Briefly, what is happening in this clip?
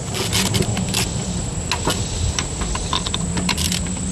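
Scattered short metallic clicks and taps from a hand ratchet loosening the spring-loaded upper kingpin cap bolts on a Dana 60 front axle knuckle. Behind them runs a steady high-pitched insect drone.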